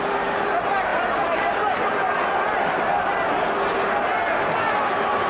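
Boxing arena crowd: a steady murmur of many voices with no cheering peaks.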